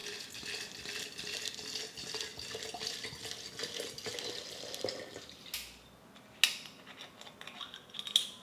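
Liquor poured from a bottle into a large glass jar of green plums and rock sugar, a steady pour that stops about five and a half seconds in. Then two sharp clicks of glass and bottle cap near the end, as a glass soju bottle is picked up and its cap opened.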